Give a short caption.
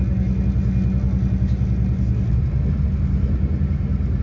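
Steady low rumble of a Trenitalia Intercity passenger train running at speed, heard from inside the carriage.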